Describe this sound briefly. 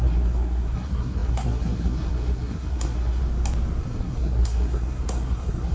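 A steady low hum.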